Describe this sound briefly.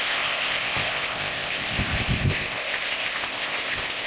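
Splash pad water jets spraying and splashing onto the pad's surface, a steady hiss of falling water.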